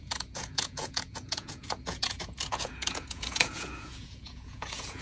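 Scissors cutting a strip from a paper card: a quick run of small crisp snips and clicks for the first three or four seconds, then fainter paper handling.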